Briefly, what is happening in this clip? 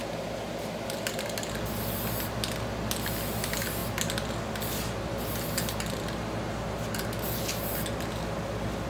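Spray paint hissing in short repeated bursts as it is sprayed onto a wedding dress's skirt to grime it up, over a steady background hum.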